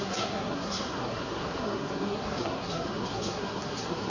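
Steady machinery hum on a cargo ship's bridge, a constant low drone with a held tone, with faint light ticks about every half second.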